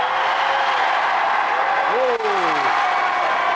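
Studio audience applauding steadily, with a few voices calling out over the clapping.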